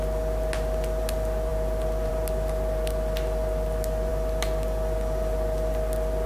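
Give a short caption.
Loaf of freshly baked bread 'singing'.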